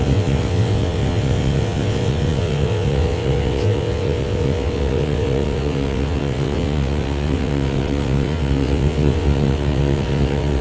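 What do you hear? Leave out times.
Kubota tractor's diesel engine running steadily with a constant drone, heard from inside the cab while the tractor pulls a rotary rake.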